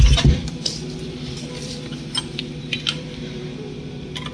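Multimeter probes and hands handling a graphics card on the bench: two dull knocks in the first half second, then scattered light clicks and ticks over a faint steady hum.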